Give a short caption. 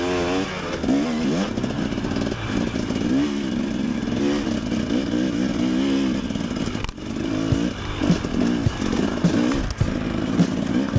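Off-road dirt bike engine revving up and dropping back again and again as it is ridden over a forest trail.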